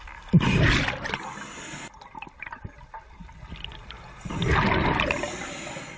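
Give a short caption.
Scuba diver breathing through a regulator underwater.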